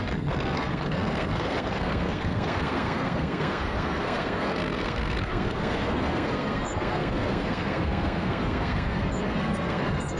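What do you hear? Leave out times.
Steady wind and road rumble from a moving vehicle, with wind buffeting the microphone.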